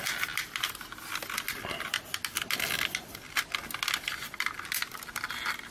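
Plastic parts and joints of a Bandai Digivolving Spirits Agumon action figure clicking as it is handled and its arms and claws are repositioned. The clicks are light and irregular, a dozen or more of them.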